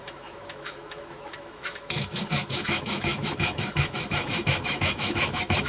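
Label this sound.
hacksaw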